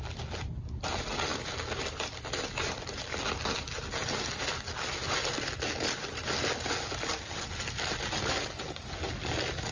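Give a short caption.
Handling and opening a cardboard gift box: the lid scraping and tapping.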